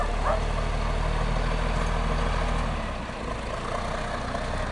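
Caterpillar wheel loader's diesel engine running as it lifts and carries a stripped Ford Explorer, its low steady note changing about three seconds in. A few short high chirps are heard in the first half second.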